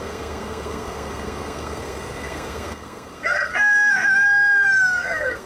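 Honeybees humming around an open hive box, then a rooster crowing once, loud, in one long call of about two seconds that falls away at the end.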